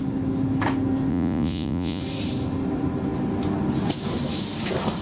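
Interior of a Gothenburg M31 tram drawing into a stop: a steady hum from the running tram, with two bursts of compressed-air hiss about two and five seconds in, and a couple of sharp clicks.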